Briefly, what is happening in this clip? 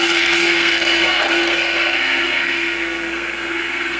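Droning intro of a black/thrash metal track: a held tone under a swelling rushing noise, like a roar.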